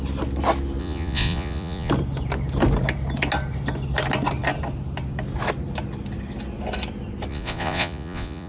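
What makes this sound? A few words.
cable handling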